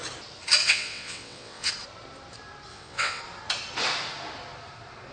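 Scattered sharp metal clinks and knocks from tools and steel parts being handled on a welded steel car chassis: two close together about half a second in, then single ones spaced out, over a low steady hum.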